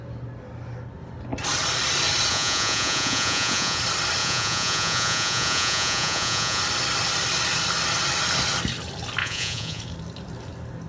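Single-lever bathroom sink faucet turned on, water running hard into the basin for about seven seconds as a sponge is rinsed under it, then shut off suddenly. Afterwards, softer dripping and splashing as the sponge is wrung out over the sink.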